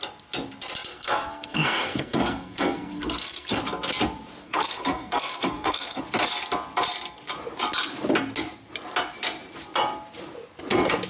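Ratchet wrench clicking in quick runs, with short pauses between strokes, as a rusty 15 mm rear brake caliper bracket bolt is backed out.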